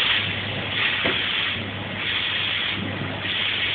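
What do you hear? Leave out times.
Vacuum cleaner running.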